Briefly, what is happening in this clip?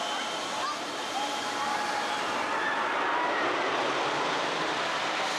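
S&S Screamin' Swing ride in motion.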